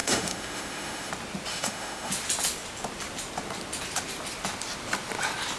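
Plastic clicks and light ticks of a Toshiba Satellite laptop keyboard being shifted and eased free of the retaining tabs in its chassis, with one sharper click just after the start and scattered small ticks after it.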